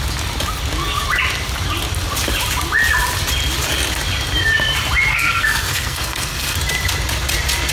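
Small birds calling with short chirps and whistles. From about two-thirds of the way in there are quick sharp taps and scrapes of a steel trowel working mortar on concrete blocks.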